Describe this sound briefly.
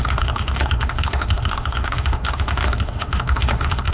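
Fast typing on a 60% custom mechanical keyboard with lubed Gateron Yellow linear switches, PBT keycaps and an aluminium plate in a clear plastic case: a steady clatter of keystrokes.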